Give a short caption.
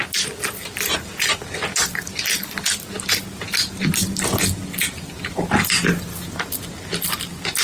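A person chewing a mouthful of rice: a quick, irregular run of small wet mouth clicks and smacks.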